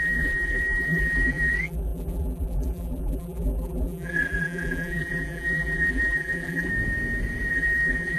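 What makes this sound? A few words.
whistle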